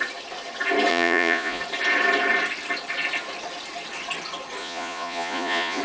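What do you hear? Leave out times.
Toilet flushing.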